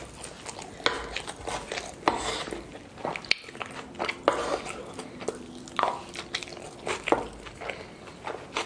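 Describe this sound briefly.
Close-miked eating: biting, wet chewing and crisp crunching of carne asada, rice, salsa and tortilla chips, in a dense run of small crackles and clicks.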